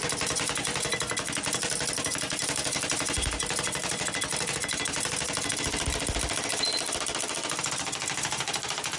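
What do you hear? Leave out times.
Two steel spatulas rapidly and steadily chopping an Oreo biscuit and ice cream mixture on a steel rolled-ice-cream freezing plate, a fast metallic clatter of blade strikes on the plate.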